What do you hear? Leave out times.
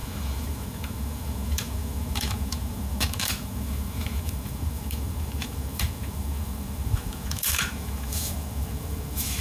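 Lego Technic plastic parts clicking and rattling as the model car is handled and its hard-top roof is lifted off. Scattered sharp clicks.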